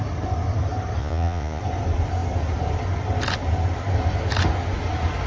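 Two sharp camera shutter clicks about a second apart, a little past the middle, over a steady low rumble.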